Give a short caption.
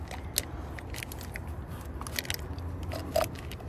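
Ratcheting box wrench clicking in short, irregular runs as a small engine bolt is worked a little at a time, with light metallic tool clatter. A low steady hum sits underneath.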